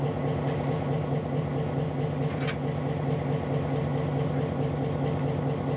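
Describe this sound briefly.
Diesel road-switcher locomotive engine running steadily with a deep, even drone.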